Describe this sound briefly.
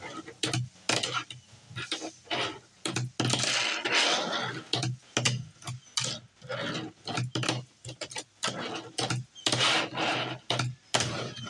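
Tech Deck fingerboard being flipped, landed and rolled on a tabletop: a long irregular run of sharp clicks and clacks, with stretches of rolling noise between them.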